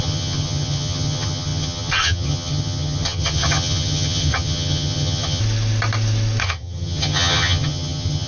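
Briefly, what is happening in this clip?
Food sizzling in hot oil in a carbon steel wok, with a metal spatula scraping and clinking against the wok at irregular moments as it stirs.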